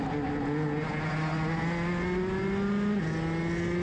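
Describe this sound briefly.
Onboard sound of a Rotax DD2 kart's 125 cc single-cylinder two-stroke engine at racing speed: the engine note climbs steadily along the straights and falls away into the corners, with several sudden drops in pitch.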